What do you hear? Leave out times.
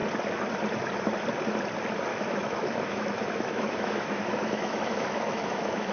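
Steady rush of flowing, trickling water, unchanging throughout, with a few faint high chirps over it.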